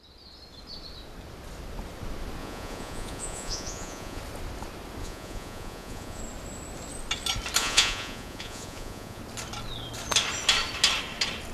Part of the Sounds of the Neolithic SDRLP project funded by The Heritage Lottery Fund and WDDC.